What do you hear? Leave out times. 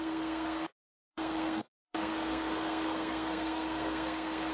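Sandblasting cabinet running: a steady hiss of compressed air driving abrasive against a metal part, stripping its coating, with a steady low tone beneath.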